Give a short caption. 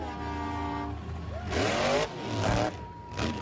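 Monster truck engines revving hard in repeated bursts, the pitch sweeping up with each rev.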